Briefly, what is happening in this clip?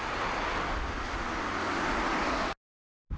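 Solaris Urbino 12 CNG city bus driving past, its engine and tyre noise swelling as it goes by, with wind buffeting the microphone.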